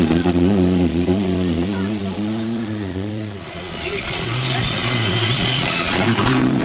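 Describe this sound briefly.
Rally car engine under hard acceleration on a gravel stage, its pitch rising and falling as it changes gear.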